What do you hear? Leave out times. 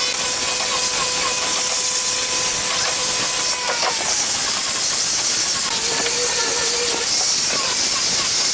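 Angle grinder with a sanding pad sanding a curved wooden table leg, a steady high hiss over the motor's whine.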